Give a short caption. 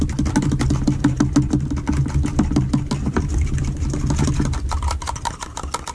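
Eggs being beaten with a fork in a bowl.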